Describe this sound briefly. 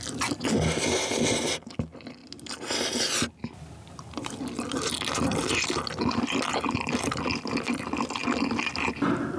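Close-miked slurping and chewing of spicy cold noodles (bibim naengmyeon) eaten with chopsticks, in repeated irregular bursts of wet mouth sounds.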